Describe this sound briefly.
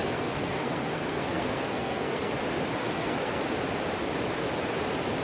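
Fast mountain river rushing over boulders: a steady, unbroken white-water noise.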